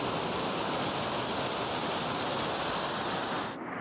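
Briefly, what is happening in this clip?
Ocean surf.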